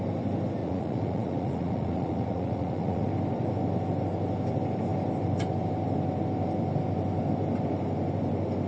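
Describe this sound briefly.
Bus engine and road noise while driving.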